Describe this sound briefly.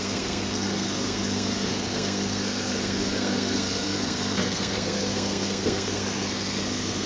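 Steady, loud hiss of oxy-fuel gas torches flame-heating flat steel bar.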